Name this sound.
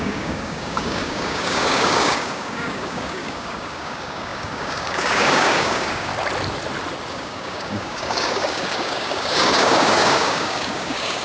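sea waves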